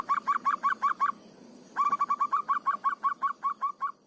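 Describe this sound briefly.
Zebra dove (perkutut) singing.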